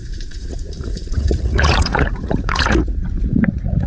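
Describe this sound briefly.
Underwater sound heard through a camera housing: water churning around the camera with a low rumble and many irregular knocks and thuds.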